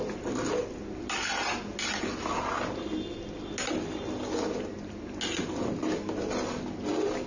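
Long metal ladle stirring rice and meat in a large aluminium pot, scraping and knocking against the pot's side at irregular intervals, about six times.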